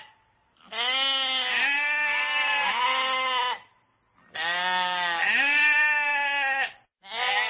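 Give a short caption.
Sheep bleating over and over.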